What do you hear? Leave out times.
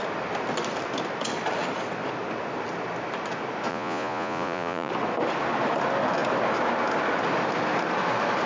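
Hand screwdriver working screws out of a plastic tail light housing: scattered small clicks and taps.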